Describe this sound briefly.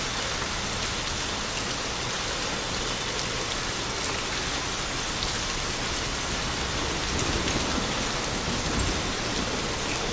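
Steady rain falling.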